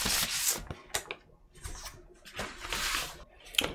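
A paper inner sleeve sliding out of a cardboard vinyl LP jacket: three rustling swishes of paper against card, with a few light taps and clicks between them.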